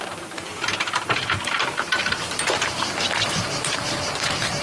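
Footsteps of a hiker carrying a backpack, walking: irregular crunching steps and taps on a gravel path.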